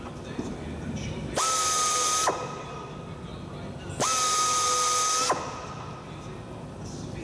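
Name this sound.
air drill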